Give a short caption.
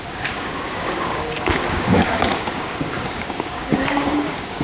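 Footsteps and scuffs on a concrete basement floor: a scatter of short, fairly quiet knocks and clicks.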